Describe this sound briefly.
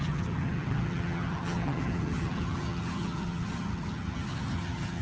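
1998 Jaguar XJR's supercharged 4.0-litre V8 idling steadily, with light crackles of footsteps on dry leaves.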